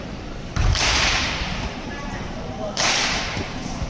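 Two explosive fajin movements from a Chen-style tai chi performer: a heavy thud with a sharp snap about a second in, typical of a foot stomp with the uniform cracking, then a second sharp snap at about three seconds. Faint voices murmur in the background.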